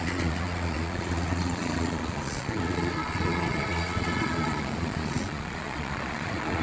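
Engine rumble and road-traffic noise as a KAI CC203 diesel-electric locomotive approaches, still distant. A steady low hum drops away about one and a half seconds in.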